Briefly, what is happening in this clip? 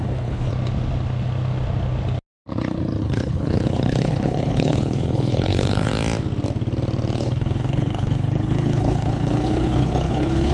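Motorcycle engine running while riding along a country road, with a steady hum.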